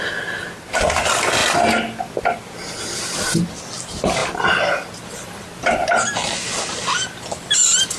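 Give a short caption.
Cloth rustling and light knocks as a young kitten is picked up and wrapped in a towel, with a few thin, high kitten mews.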